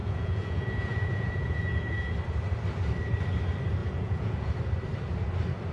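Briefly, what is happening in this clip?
Intermodal freight train's well cars rolling past, a steady low rumble of wheels on rail. A thin high-pitched squeal drifts in and out over it.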